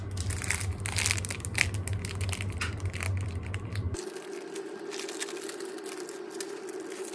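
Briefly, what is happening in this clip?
Clear plastic food packaging crinkling as it is handled and unwrapped, in irregular crackles.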